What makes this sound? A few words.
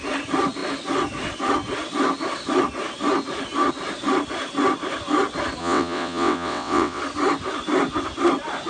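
hand saw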